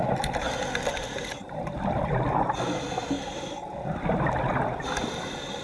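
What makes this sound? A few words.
underwater water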